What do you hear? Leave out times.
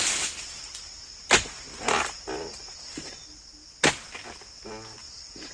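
Steady high-pitched drone of insects.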